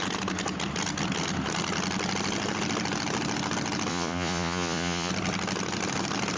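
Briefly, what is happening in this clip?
Streamliner C-16's inline 16-cylinder engine, made from two Buick straight-eights joined end to end, idling loudly, its pitch rising and falling slightly.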